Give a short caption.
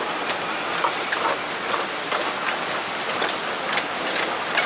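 Airport moving walkway running: a steady mechanical noise with many irregular clicks and rattles, heard riding on the walkway.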